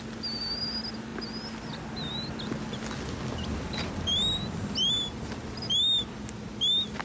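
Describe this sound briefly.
Newly hatched quail chicks peeping.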